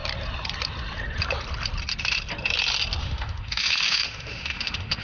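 Wind rumbling on the microphone with scattered small clicks and knocks. About three and four seconds in come two short, hissing splashes as a small hooked speckled trout thrashes at the surface beside the boat.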